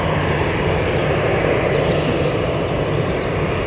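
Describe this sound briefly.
Jet engines of an easyJet Airbus A320-family airliner climbing out after takeoff: a steady roar that fades slightly as the aircraft moves away.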